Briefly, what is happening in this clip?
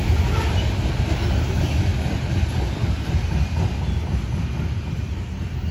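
Grain train's covered hopper cars rolling past: a steady low rumble of steel wheels on rail with occasional sharp clicks.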